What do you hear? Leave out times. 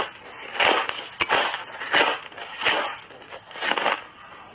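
Close-miked crunching of a frozen berry ice bar coated in matcha powder, bitten and chewed.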